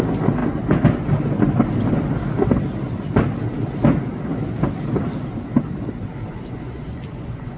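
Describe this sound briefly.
Fireworks bursting at a distance.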